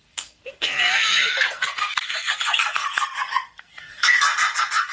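A single sharp smack of a powdered hand on a face, then loud, high-pitched shrieking laughter from two women, which breaks off briefly and bursts out again near the end.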